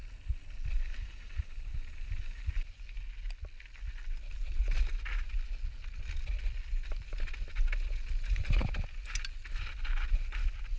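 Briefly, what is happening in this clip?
Mountain bike descending a bike-park trail at speed: tyres rolling over dirt and gravel, and wind rushing over the camera's microphone, with knocks and clatter from bumps.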